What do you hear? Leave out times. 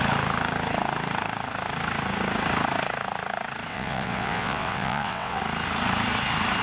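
Eurocopter EC135 P2 helicopter running on the ground, rotor turning: a steady turbine whine over the churn of the rotor, with no change in power.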